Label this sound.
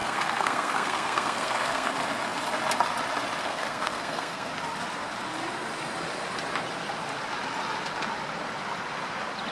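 stream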